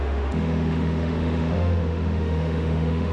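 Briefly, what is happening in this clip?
Skid steer loader's engine running steadily while it carries a basket of river stone on pallet forks.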